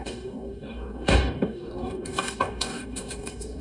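Small kitchen handling sounds of a plastic bowl of shaved ice and a plastic spoon: one sharp knock just over a second in, then a run of light clicks and taps.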